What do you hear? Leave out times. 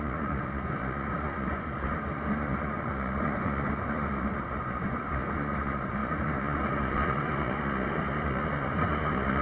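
Wind rushing over the microphone of a motorcycle riding at steady speed, with engine and road noise beneath.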